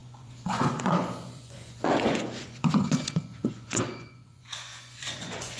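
Plastic smoke-detector parts being handled and taken apart: scraping and knocking of hard plastic against plastic and the wooden bench, with one sharp click about three and a half seconds in.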